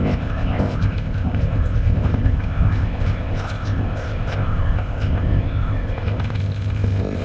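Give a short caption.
Wind buffeting an action camera's microphone on a moving electric mountain bike, with tyre and trail noise from riding over dirt and leaf litter.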